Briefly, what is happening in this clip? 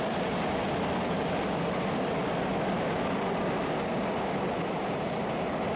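Freight train of container wagons rolling steadily past, a continuous rumble of wheels on rail.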